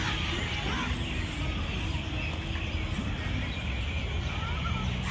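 Steady outdoor background noise with a low rumble, and a few faint high chirps in the second half.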